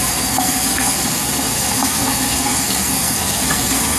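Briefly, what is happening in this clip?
A thin stream of tap water running from a kitchen faucet into a stainless steel sink: a steady splashing with small, irregular ticks scattered through it.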